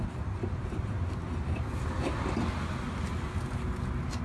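Rusty front brake rotor being worked off the wheel-hub studs, with a short metallic scrape and clunk about halfway through. Under it runs a steady low background rumble.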